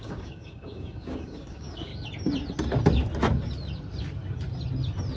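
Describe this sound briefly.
Chicks (kampung chickens) peeping steadily: many short, high calls, each falling in pitch.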